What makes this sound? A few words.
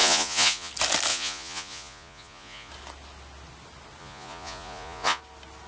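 shrink wrap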